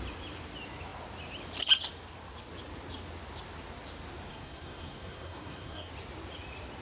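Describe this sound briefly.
Evening outdoor ambience.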